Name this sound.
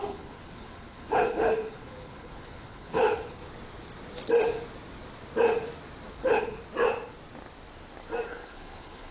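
dog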